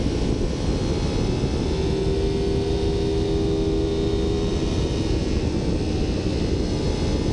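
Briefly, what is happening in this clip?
Aprilia Dorsoduro 750's 90-degree V-twin engine pulling hard at speed, its note climbing and dropping with throttle and gear changes.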